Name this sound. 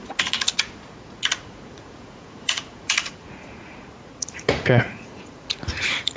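keyboard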